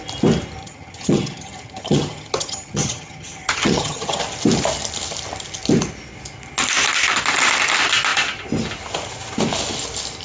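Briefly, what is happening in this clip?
Loose slate pencils clicking and clattering against each other and the cardboard box as a hand rummages through them.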